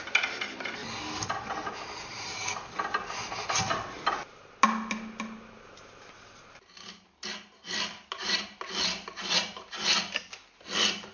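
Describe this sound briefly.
A Peugeot Frères carpenter's drawknife is pulled along wood, shaving it with scraping strokes: first uneven strokes peeling bark from a branch.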